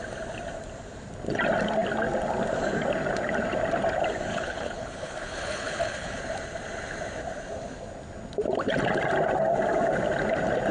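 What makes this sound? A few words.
scuba bubbles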